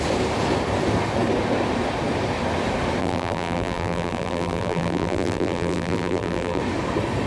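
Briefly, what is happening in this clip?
Passenger train coach running at speed, heard through its open door: wheels rumbling and clattering steadily over the rails, with several louder bursts of clatter as they cross joints and points.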